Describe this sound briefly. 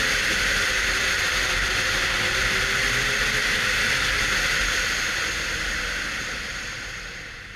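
2013 Arctic Cat XF 1100 Turbo snowmobile on the move, its stock three-cylinder turbocharged four-stroke engine rising and falling in pitch with the throttle.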